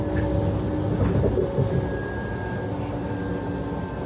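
Cabin running noise of a Lastochka electric train: a continuous low rumble with a few faint steady whines that drift slightly lower in pitch, and a brief louder patch of clatter about one and a half seconds in.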